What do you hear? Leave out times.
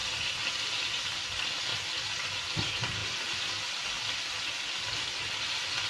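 Flour-dredged pieces of viper frying in hot oil in a frying pan, a steady sizzle.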